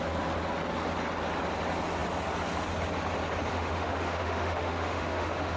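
Heavy dump truck's diesel engine running steadily while its raised bed tips a load of sand out onto the ground.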